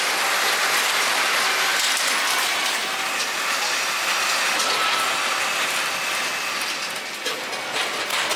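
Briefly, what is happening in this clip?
Bale Baron bale bundler working in the hay field: a loud, steady rattling and clicking of its pickup conveyor and plunger mechanism.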